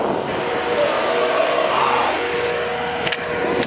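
A nearby engine running steadily: a rushing noise with a faint humming tone, swelling slightly about two seconds in and cutting off suddenly at the end.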